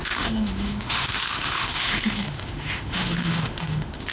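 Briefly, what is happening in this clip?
Plastic food packaging crinkling as it is handled and cut open, in bursts with short pauses.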